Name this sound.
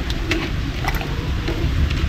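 taps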